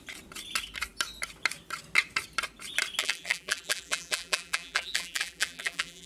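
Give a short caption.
A spoon stirring a paste of hand-feeding formula mixed with water in a small plastic dish, clicking and scraping rapidly against the sides to break up any leftover powder.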